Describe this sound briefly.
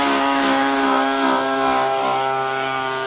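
Radio-controlled model Caudron C.366 Atalante in flight: a steady droning motor and propeller tone that sinks slightly in pitch and fades as the plane flies away.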